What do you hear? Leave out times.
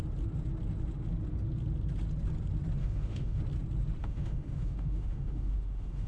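Fiat Doblo 1.8 four-cylinder petrol engine and tyres heard from inside the cabin while driving in town: a steady engine and road rumble, with a few short knocks now and then.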